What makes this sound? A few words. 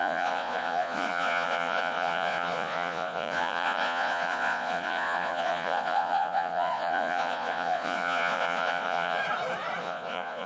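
crowd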